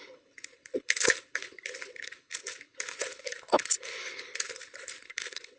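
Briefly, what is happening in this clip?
Plastic 3x3 Rubik's cube being turned layer after layer in quick succession: a run of sharp clicks and scraping as the faces snap round. The same move sequence is being repeated to twist the last layer's corners into place.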